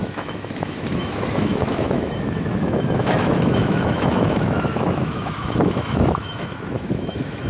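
Motorbike running along a road at speed, a steady engine and road noise with wind on the microphone and a few knocks.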